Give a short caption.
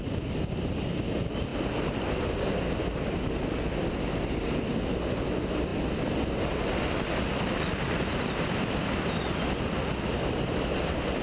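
BMW F650GS motorcycle running at road speed.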